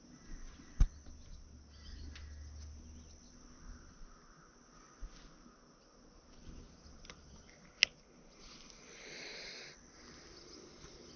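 Insects chirring steadily, a faint high, even buzz, with two sharp clicks, one about a second in and one about eight seconds in.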